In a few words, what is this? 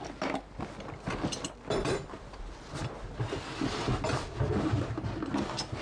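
handling objects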